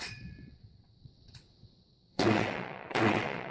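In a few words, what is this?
rifle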